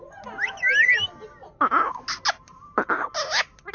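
Indian ringneck parakeet vocalising: a wavering, whistle-like call about a second in, followed by a series of short, harsh, clipped calls.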